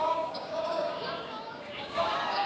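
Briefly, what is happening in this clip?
A basketball bouncing on a hardwood gym floor during play, with short high squeaks, in a large echoing hall.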